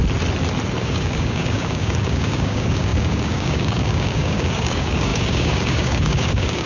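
Steady hiss of rain falling on a wet footbridge, with a few short low thumps about a third of half a second in and near the end.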